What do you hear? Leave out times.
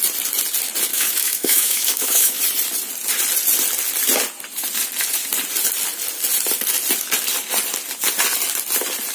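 Plastic courier bag and bubble wrap being handled and pulled open by hand: continuous crinkling and rustling of plastic with many sharp crackles.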